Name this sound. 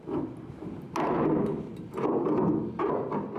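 hammer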